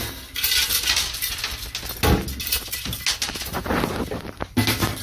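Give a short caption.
A wire-mesh live trap clattering against a bathtub.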